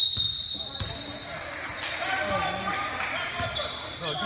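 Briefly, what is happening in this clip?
Basketball game in a gym hall: the ball bouncing on the hardwood court amid voices from players and crowd.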